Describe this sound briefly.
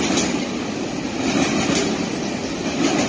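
Freight train's cars rolling past on steel wheels close by: a steady rumble on the rails with irregular clacks as the wheels cross rail joints.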